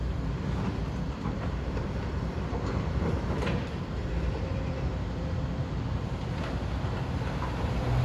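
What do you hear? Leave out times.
Tracked hydraulic excavator's diesel engine running steadily while it digs into a pile of demolition rubble.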